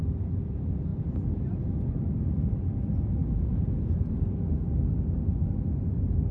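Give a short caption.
Airliner cabin noise on the descent with the flaps extended.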